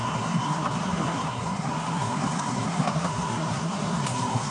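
Kitchen range hood exhaust fan running steadily, a low drone with a faint whine, and a light tap about four seconds in as an egg is cracked over the frying pan.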